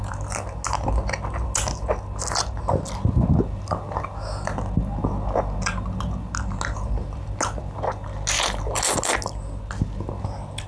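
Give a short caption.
Close-miked chewing and mouth sounds of a person eating oha soup with fish by hand: irregular wet smacks and sharp clicks.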